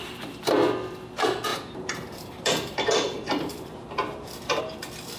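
A string of light metal clanks and taps, each with a short ring, one or two a second: square steel tubing ribs being set into a door frame and clamped down on a steel welding table.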